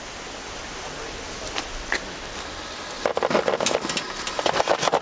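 Heavy wind noise over a vehicle running, then a burst of loud, rapid crackling from about three seconds in.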